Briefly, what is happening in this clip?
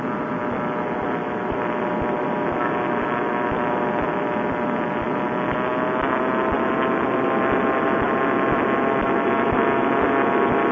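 Vittorazi Moster two-stroke paramotor engine running steadily in flight.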